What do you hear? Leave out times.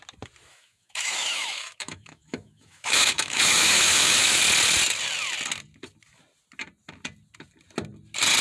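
Impact wrench hammering loose a car's lug nuts, which were sprayed with penetrating oil because they can be hard to come off.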